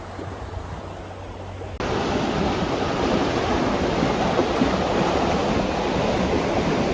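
Steady rushing wind noise on the microphone of a camera riding along on a moving bicycle. It jumps abruptly louder about one and a half seconds in and then holds steady.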